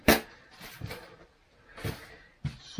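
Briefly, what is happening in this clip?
Plastic bags being handled at a kitchen counter.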